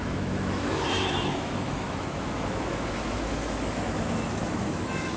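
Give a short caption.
Steady road traffic noise from passing vehicles.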